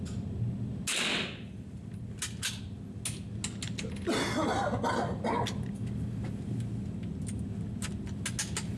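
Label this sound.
rifle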